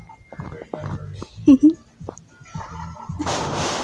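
Mostly speech: low background voices and a short laugh with a called word. Near the end comes a breathy hiss close to the microphone.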